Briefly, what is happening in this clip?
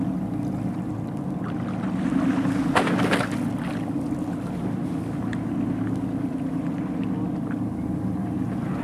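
Boat engine running with a steady low hum, mixed with wind and water noise against the hull.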